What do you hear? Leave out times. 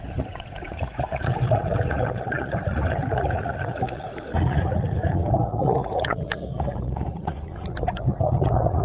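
Turbulent river water churning and bubbling over rocks, heard underwater: a steady, heavy rumbling wash with brief hissing surges of bubbles now and then.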